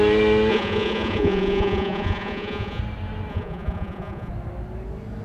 Jacksons Ln, Scarborough, UK - olivers mount road racing ... 2021 ...
bob smith spring cup ... newcomers ... luhd pm-01 mics to zoom h5 ...